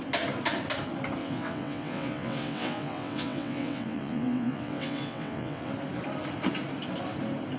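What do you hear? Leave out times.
Cups, dishes and metal utensils clinking and clattering as they are handled at a coffee counter, with a few sharper knocks.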